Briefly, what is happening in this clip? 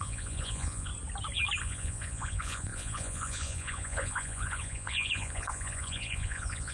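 Wild birds calling.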